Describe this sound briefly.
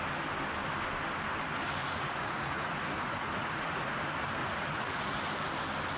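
Steady rushing of a fast, shallow river running over rocks and small rapids.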